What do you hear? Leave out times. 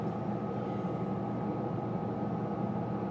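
Steady background hum of a running machine, like a fan or air conditioner, with a thin steady high tone over it. A few soft paper rustles as booklet pages are turned.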